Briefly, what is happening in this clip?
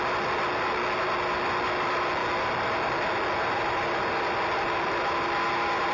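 Kawasaki inline-four sport bike engine running at a steady cruise.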